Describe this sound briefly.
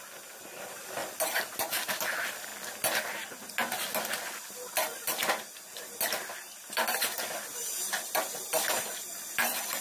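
Marinated mutton sizzling in a metal kadai, with a metal spatula scraping and knocking against the pan as it is stirred.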